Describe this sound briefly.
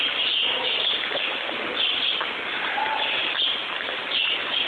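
Persian cat eating.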